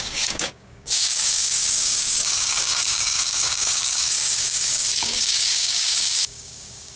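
A few sharp clicks as a ring-pull tin of SPAM luncheon meat is opened. Then diced SPAM frying in a pan with a loud, steady sizzle as it is stirred with a spatula, cutting off suddenly about five seconds later.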